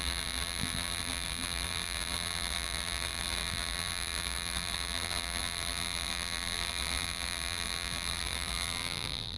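Battery-powered light-up spinner wand running: a steady electric buzz from its spinning motor, which dies away about eight and a half seconds in as the toy stops.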